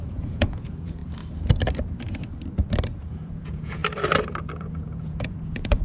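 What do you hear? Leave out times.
Handling noises from a rock and a thin plastic container being set down and adjusted: scattered light clicks and knocks.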